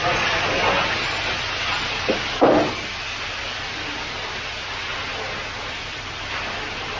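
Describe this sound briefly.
Wet concrete pouring off a truck chute and being raked and spread across a slab: a steady gritty rushing.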